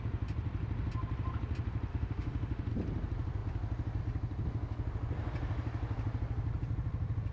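Suzuki GSX-R sport motorcycle engine idling steadily while the bike stands still, an even low pulse with no revving.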